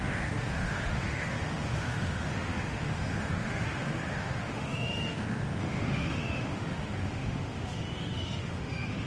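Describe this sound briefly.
Sooty, noddy and fairy terns calling.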